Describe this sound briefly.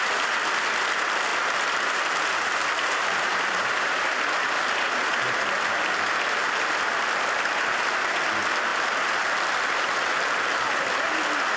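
Long, steady applause from a large assembly of parliamentarians clapping together, with faint voices mixed in.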